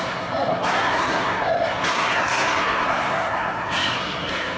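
Ice hockey pucks and sticks striking: a few sharp cracks and thuds, the loudest pair a couple of seconds in and another near the end, each ringing on in the rink's large hall.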